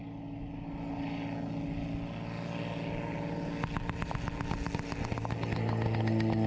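Propeller engine of a Nieuport fighter replica flying low, approaching and passing overhead. The drone grows louder, and its pitch drops about five seconds in as the plane goes by.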